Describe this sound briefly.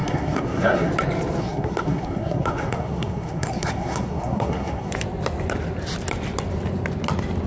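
Pickleball paddles striking the hollow plastic ball in a short-game dinking rally, with the ball bouncing on the hard court.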